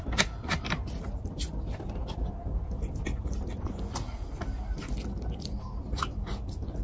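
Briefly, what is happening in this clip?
Eating by hand: fingers squishing rice and fish curry on a plate, and chewing with frequent wet mouth clicks and smacks at an irregular pace.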